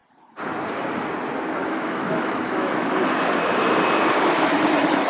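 Steam escaping with a loud, steady hiss from an Aveling and Porter steam roller, starting suddenly about half a second in and swelling slightly toward the end.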